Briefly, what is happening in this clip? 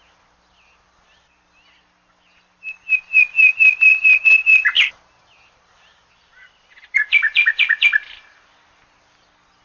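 A bird chirping in three bursts, each a quick run of sharp, high repeated notes, with silence in between.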